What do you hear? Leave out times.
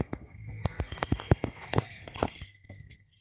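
Key-press clicks of typing on a smartphone's on-screen keyboard.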